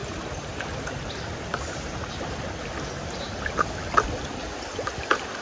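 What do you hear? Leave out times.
Shallow creek water flowing and lapping around a stand-up paddle board, with scattered small splashes and drips.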